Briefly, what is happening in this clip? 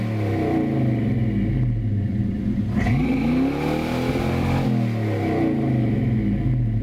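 Chevrolet 350 (5.7 L) V8 running through stock manifolds and a dual exhaust with Flowmaster 40 Series mufflers and no catalytic converters.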